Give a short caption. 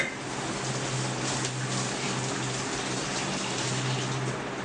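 A steady mechanical hum, like a fan, runs throughout.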